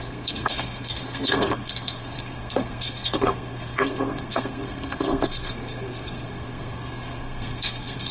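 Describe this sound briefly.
Handling of a metal microphone boom arm.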